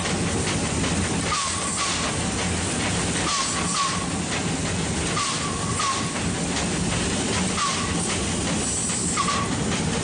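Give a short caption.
Small steam locomotive running slowly.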